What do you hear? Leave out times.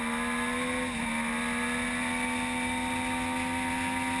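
Sport motorcycle engine running hard at track speed, heard from a camera mounted on the bike.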